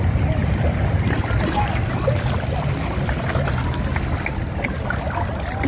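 Shallow ocean water lapping and sloshing below a pier, with scattered small splashes at the surface and a steady low rumble.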